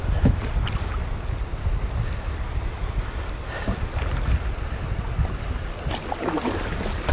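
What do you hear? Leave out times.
Kayak paddle blades dipping and splashing on alternating strokes over rushing river water, with wind buffeting the microphone.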